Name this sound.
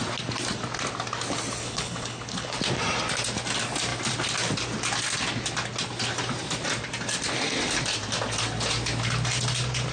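dog claws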